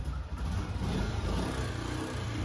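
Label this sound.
motorcycle exhaust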